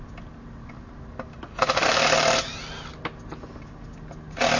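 Power drill driving screws into wooden boards: two short runs of under a second each, about two seconds in and near the end, the motor's pitch falling as each run stops.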